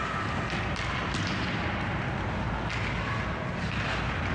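Sharp knocks of ice hockey play, sticks and puck striking each other and the boards: one about a second in, a louder one just after, and another near three seconds, over steady rink noise.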